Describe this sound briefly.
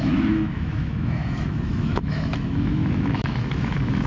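KTM 85cc two-stroke dirt bike engine revving up and down as the bike is ridden hard around a motocross track, with a few sharp clacks along the way.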